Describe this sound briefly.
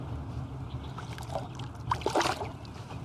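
Water splashing and sloshing beside a kayak.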